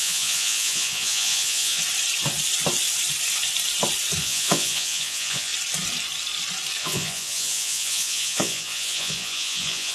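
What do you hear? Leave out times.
Vegetables sizzling in a hot pan, the hiss jumping up suddenly as the lid comes off.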